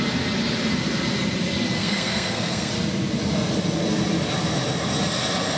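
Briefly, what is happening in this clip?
Boeing 747 freighter's four jet engines at takeoff power as it rolls down the runway.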